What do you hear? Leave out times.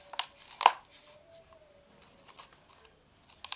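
Hands handling water hyacinth stems and plastic: steady light crinkling and clicking, with two sharper knocks.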